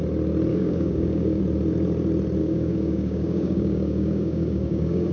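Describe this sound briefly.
Triumph Trident 660's three-cylinder engine idling steadily, freshly started, through an aftermarket full exhaust with a resonator and a short perforated tailpipe. It gives a deep rumble that is not very loud.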